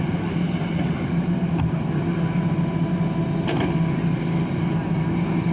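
JCB 3DX backhoe loader's diesel engine running steadily while the backhoe arm digs soil. Two sharp knocks stand out, a small one about one and a half seconds in and a louder one about three and a half seconds in.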